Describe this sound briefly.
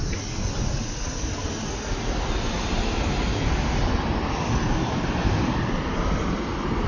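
Road traffic moving through a city intersection: cars and a van driving past, their engine notes rising and falling as they cross and pull away, over a continuous low rumble of tyres and engines.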